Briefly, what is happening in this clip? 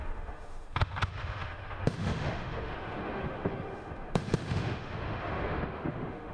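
5-inch Blackboxx ball shells (Kugelbomben) firing and bursting: about six sharp bangs, two of them in quick pairs, with a dense rumble and echo filling the gaps between them.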